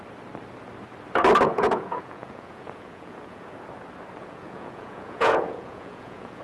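Sudden loud bangs over steady old-film hiss: a quick cluster of three or four clattering strikes about a second in, then a single bang with a short ringing tail about five seconds in.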